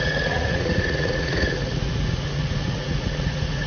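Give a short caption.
Metal lathe turning a steel rod. The tool bit cutting the metal gives a steady high-pitched squeal over the machine's running.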